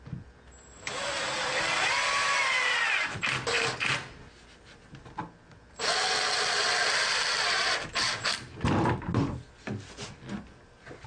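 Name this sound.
cordless drill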